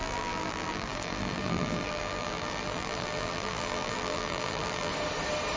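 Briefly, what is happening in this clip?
EP20 electric locomotive pulling a passenger train away from the station, a low rumble under steady electric whine tones from its traction equipment.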